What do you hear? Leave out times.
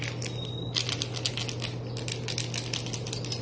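Bursts of rapid clicking and rustling as a cat bites, clutches and kicks a plush toy, with a steady low hum underneath.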